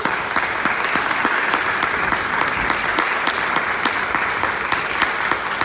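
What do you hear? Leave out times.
A concert band's final chord dies away in the hall's reverberation.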